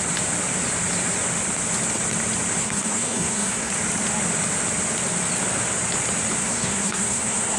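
Steady, high-pitched drone of insects, with a constant low hum underneath and a few scattered light ticks.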